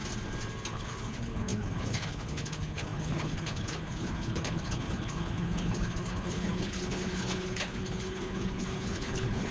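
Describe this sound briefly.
Ford Fiesta V1600 rally car heard from inside the cabin at speed on gravel. The engine is under load.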